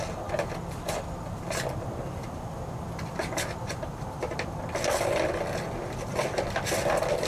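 Irregular plastic clicks and rattles from a round plastic cat toy as a kitten bats at it and pounces on it, with one louder knock about halfway through and a flurry of clicks near the end.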